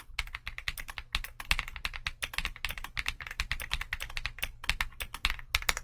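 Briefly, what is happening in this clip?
Continuous typing on a Zoom65 V2 65% mechanical keyboard fitted with KFA N2O linear switches and MT3 Cyber keycaps: a dense, steady stream of keystroke clacks, broken by a few brief pauses.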